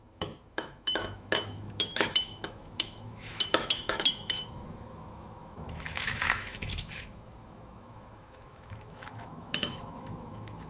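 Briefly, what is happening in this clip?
A spoon clinking and scraping against a pot while sour cream and chopped garlic are stirred together.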